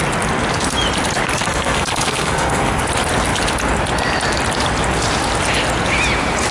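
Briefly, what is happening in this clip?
Mute swans feeding on floating pellets at the water surface: many small wet clicks and splashes from their bills, with a few short mallard quacks.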